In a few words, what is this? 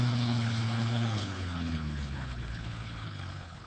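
van engine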